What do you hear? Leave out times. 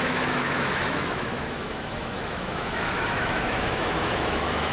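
Street traffic: motor vehicles passing close by.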